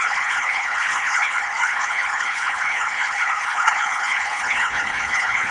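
A large flock of cackling geese calling all at once, a dense, continuous chorus of high honks with no break.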